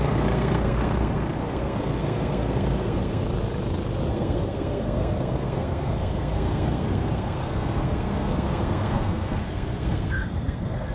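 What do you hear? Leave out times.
Onboard sound of a racing kart's engine running hard, revving up and falling back as it goes through the corners.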